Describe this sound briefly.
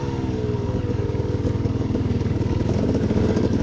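2015 KTM 250 XC two-stroke dirt bike engine, heard close from the rider's helmet, revving up and down repeatedly while riding a trail.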